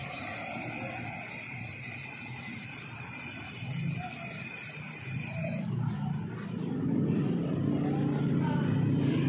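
Street traffic noise heard from a moving bicycle, with a motorcycle engine running close alongside and getting louder in the second half.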